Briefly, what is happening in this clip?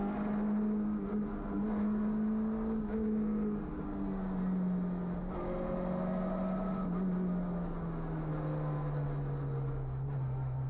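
Citroën Saxo VTS S1600 maxi rally car's four-cylinder engine heard from inside the cabin, its note rising under acceleration and dropping as the driver lifts off and changes gear through tight bends.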